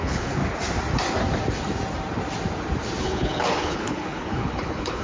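A hand socket tool clinks against metal a few times while the bolts of a Honda Dream engine's cylinder-head top cover are tightened. The loudest clink comes near three and a half seconds in, over a steady background hiss.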